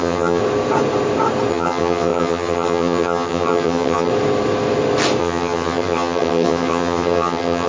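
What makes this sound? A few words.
scissors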